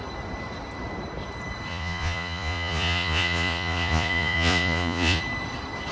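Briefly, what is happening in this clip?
Streetcar rolling slowly along street rails with a steady high-pitched wheel squeal in two stretches, over a run of quick clicks and a low rumble.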